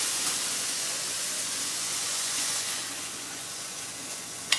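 Scallop skewers wrapped in cured ham sizzling in hot olive oil in a frying pan: a steady hiss that eases a little after about three seconds. A single sharp click near the end.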